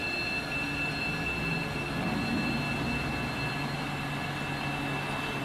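Electric tram pulling into a stop and halting, with a low hum from its drive and a steady high-pitched whine throughout.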